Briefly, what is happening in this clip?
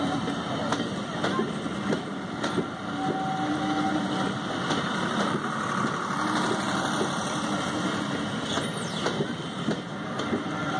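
Railway passenger coaches rolling past close by. Their wheels make a steady rumble with frequent sharp clicks and clatters over the rail joints and pointwork.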